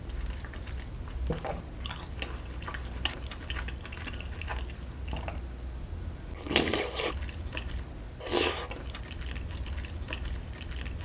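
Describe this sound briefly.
Close-up eating sounds: spoonfuls of rice soaked in ramyeon broth slurped and chewed.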